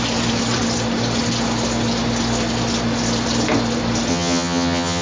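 Tap water running steadily into a kitchen sink, over a low steady hum. A faint click comes about three and a half seconds in.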